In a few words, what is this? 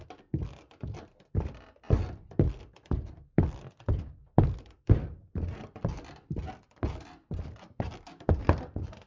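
footsteps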